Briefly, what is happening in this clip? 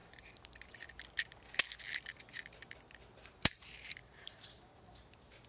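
Handling noise from a handheld camera.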